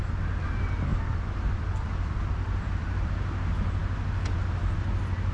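Beach ambience: a steady low rumbling noise, with faint distant voices.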